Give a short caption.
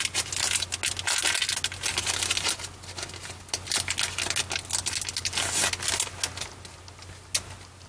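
A shiny foil trading-card pack wrapper being torn open and crinkled by hand.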